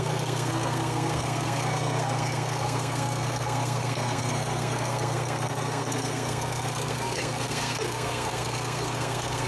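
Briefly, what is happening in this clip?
Single-head computerized quilting machine running, its sewing head stitching a pattern through a mattress topper panel.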